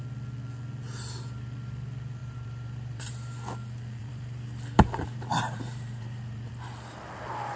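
A heavy field stone is dropped onto the ground with one loud thud about five seconds in, then a smaller knock just after. Short sharp breaths of effort come during the lift. A steady low electrical hum from a nearby electric substation runs underneath, and a vehicle passes on the highway near the end.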